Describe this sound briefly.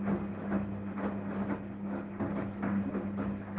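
Daewoo DWD-FT1013 front-loading washing machine turning its drum in a wash cycle.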